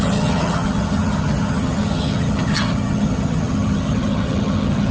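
Caterpillar tracked excavator's diesel engine running with a steady drone as it digs, with one sharp knock almost three seconds in.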